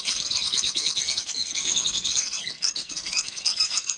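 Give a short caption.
A flock of lovebirds chattering in an aviary, a dense, continuous mass of high-pitched chirps and squawks.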